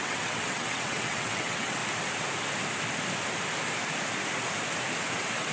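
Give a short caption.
Heavy typhoon rain pouring steadily onto a wet paved street, a constant loud hiss.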